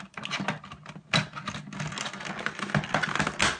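Irregular plastic clicks and knocks as the clear plastic case of a Cube 3 3D printer filament cartridge is lined up and pressed shut by hand, the sharpest clicks in the second half.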